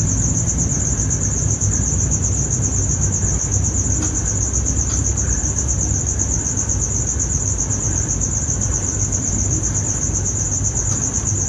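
An insect's continuous high-pitched trill, pulsing rapidly and evenly without a break.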